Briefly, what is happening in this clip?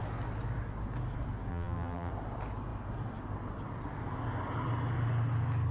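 Street traffic.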